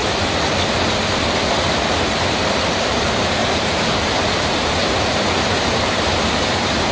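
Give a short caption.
Small waterfall cascading over rocks into a creek pool.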